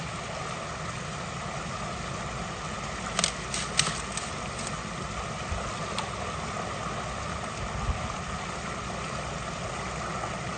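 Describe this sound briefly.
Creek water running steadily.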